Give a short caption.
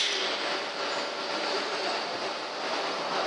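Steady machine-shop noise from a robotic gear-handling cell.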